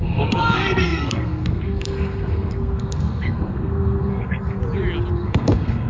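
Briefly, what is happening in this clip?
Roundnet game play: sharp smacks of the small rubber ball being hit by hand and bouncing off the net, a few of them loud, over distant voices and a steady low outdoor background.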